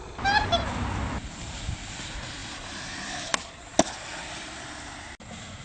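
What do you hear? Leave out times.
A skater crying out after a hard fall on concrete.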